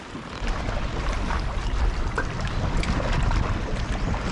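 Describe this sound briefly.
Lake water lapping against a kayak hull, with a steady low rumble of wind on the microphone.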